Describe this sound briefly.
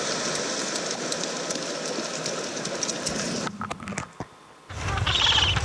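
Surf washing onto a pebble beach, a steady rushing hiss.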